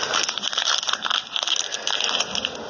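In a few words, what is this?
foil wrapper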